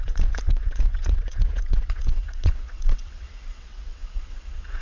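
Running footsteps heard through a body-worn camera, each stride a heavy thud at about three a second, stopping a little after three seconds in. A quieter low rumble of wind and handling follows.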